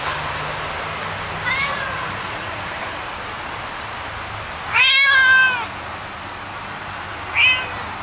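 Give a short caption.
Domestic cat meowing repeatedly.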